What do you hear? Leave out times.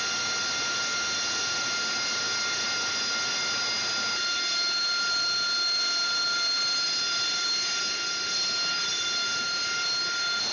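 AV-8B Harrier II's Rolls-Royce Pegasus turbofan running at ground idle: a steady high-pitched jet whine over a loud hiss, its tones shifting slightly a couple of times.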